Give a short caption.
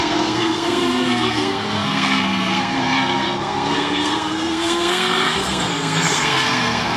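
Several V8 saloon race cars running through a corner, their engine notes overlapping and rising and falling in pitch as they lift off, change gear and accelerate away.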